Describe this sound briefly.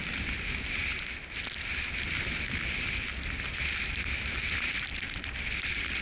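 Snowboard sliding and carving over fresh snow.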